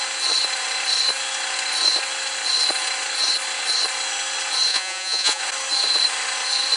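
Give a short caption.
Homemade table saw running steadily.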